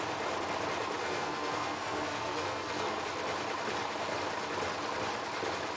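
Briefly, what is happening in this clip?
Hotpoint Ultima WT960 washing machine spinning a load of towels with its door open, the drum and motor running loud and steady.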